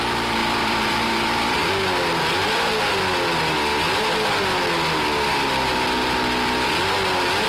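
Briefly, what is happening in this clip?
Johnson 140 hp V4 two-stroke outboard running loud out of the water on a garden-hose flush, holding a steady idle.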